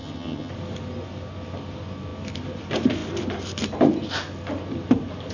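A kitchen knife cutting through the tail of a Japanese sea bream (tai) on a wooden cutting board: a few short knocks and scrapes in the middle, the last one sharp, over a steady low hum. The tail is being cut off to expose the spinal cord for ikejime nerve-rod insertion.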